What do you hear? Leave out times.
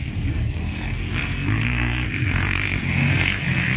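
Motocross dirt bikes racing on the track, their engines revving up and falling back again and again through the corners and jumps.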